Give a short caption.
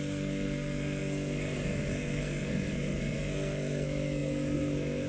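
A machine running steadily, a continuous even hum that holds one pitch without change.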